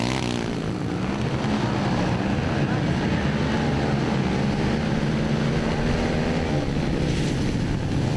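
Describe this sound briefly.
Pit bike and small dirt bike engines racing past one after another, revving up and down so the pitch rises and falls as each bike goes by.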